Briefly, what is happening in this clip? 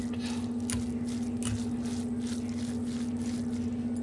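Chopsticks mixing saucy stir-fried noodles in a ceramic bowl.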